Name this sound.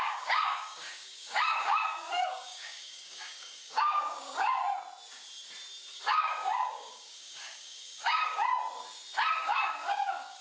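dog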